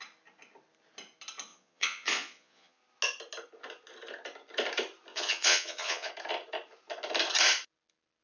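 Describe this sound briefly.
Light metallic clicking and clinking of small aluminium and steel parts being handled and fitted.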